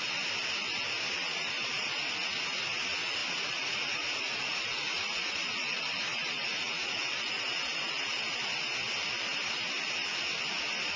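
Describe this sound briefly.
Steady cockpit noise of a Sonerai I light aircraft in cruise flight: the propeller engine and the rushing airstream blend into one loud, even hiss that does not change.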